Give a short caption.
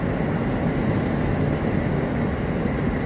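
Steady rumble of an R160 New York City subway car running between stations, heard from inside the car.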